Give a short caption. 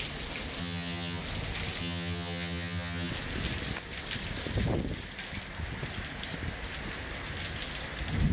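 Heavy thunderstorm downpour: dense rain falling steadily.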